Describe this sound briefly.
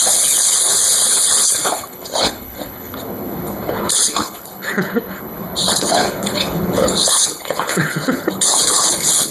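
Garden hose spraying a jet of water onto concrete.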